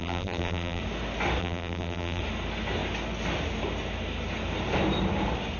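Volvo EC300D crawler excavator's diesel engine running steadily, with several knocks and crashes of demolition debris, the loudest about four and a half seconds in.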